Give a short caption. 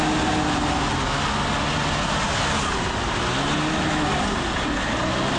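Kawasaki 440 two-stroke snowmobile engine in a go-kart running hard under load, its pitch holding and dipping.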